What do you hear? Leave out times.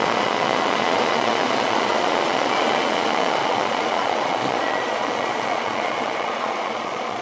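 700 series Shinkansen train pulling out and gathering speed, the running noise of its cars rushing steadily past the platform.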